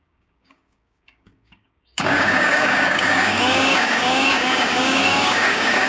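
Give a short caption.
Indian mixer-grinder (mixie) running at full speed, a steady loud whine as it grinds roasted pointed gourd, shrimp and green chillies into a paste in its steel jar.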